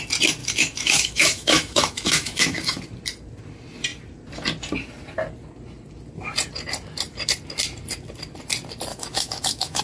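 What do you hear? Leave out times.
Knife sawing through the crisp, crackled skin of a roast porchetta: dense runs of sharp crunching crackles.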